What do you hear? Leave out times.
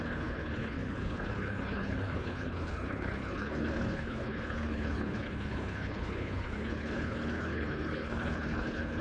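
Can-Am Renegade ATV engine running under way, its revs rising and falling again and again as the throttle is opened and eased off, over steady wind and trail noise.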